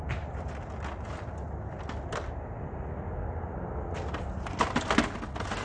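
Chunks of broken concrete knocking and scraping against each other in a wheelbarrow as they are moved by hand, with scattered clatters and a louder flurry about four and a half seconds in.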